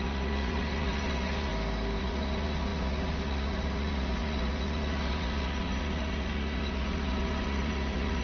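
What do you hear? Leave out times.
Compact tractor's engine running at a steady speed while the tractor drives over a dirt driveway, heard close up from the operator's seat.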